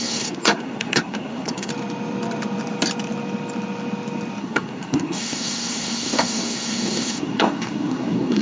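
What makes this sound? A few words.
cordless screwdriver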